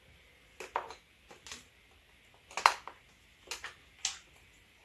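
Hands working small parts, hoses and connectors in an engine bay: about seven faint, scattered clicks and taps over five seconds, the loudest about three seconds in.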